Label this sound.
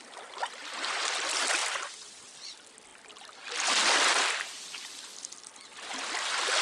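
waves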